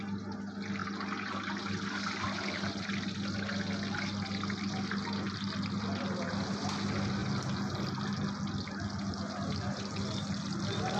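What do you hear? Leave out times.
Batter-coated potato vadas deep-frying in a wok of hot oil.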